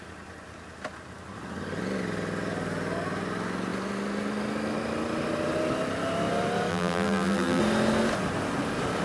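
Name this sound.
motorcycle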